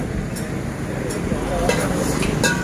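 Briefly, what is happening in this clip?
Metal ladle knocking and scraping against a wok as chicken rice is stir-fried over a gas burner, with a steady sizzle underneath.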